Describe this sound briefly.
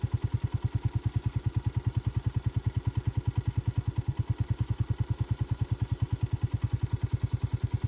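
Motorcycle engine idling close by with a steady, rapid, even beat.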